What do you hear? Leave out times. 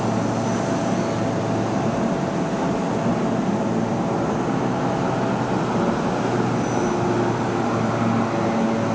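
Doosan Puma MX2500 CNC multitasking turning center running: a steady mechanical hum with several held low tones.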